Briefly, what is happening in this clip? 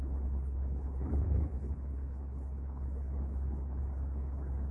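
Steady low rumble of road and engine noise heard inside a moving car.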